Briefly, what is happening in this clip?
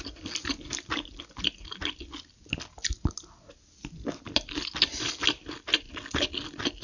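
Close-miked chewing and wet mouth sounds of a person eating soft mapo tofu and fried rice. It comes in bouts broken by short pauses, with occasional sharp clicks of a spoon and chopsticks against the dishes.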